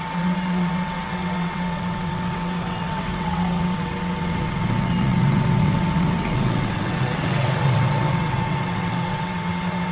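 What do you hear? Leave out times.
Clicks and knocks of the opened metal case and parts being handled.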